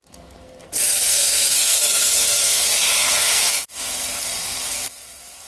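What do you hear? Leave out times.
Marinated chicken pieces sizzling loudly as they hit hot ghee in an aluminium pressure cooker.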